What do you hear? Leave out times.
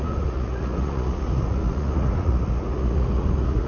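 A vehicle's engine running while travelling along a road, with road rumble and wind on the microphone.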